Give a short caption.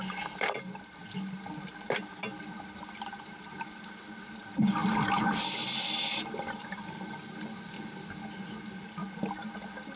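Underwater scuba diver's regulator breathing, heard as four gushing bursts of exhaled bubbles, with quieter stretches between them. A few sharp single clicks fall in between.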